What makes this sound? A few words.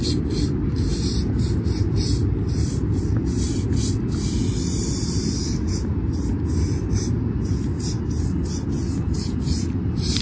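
spray can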